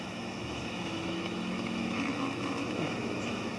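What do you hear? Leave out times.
Street traffic on wet roads: vehicle engines running over a steady hiss of tyres and spray.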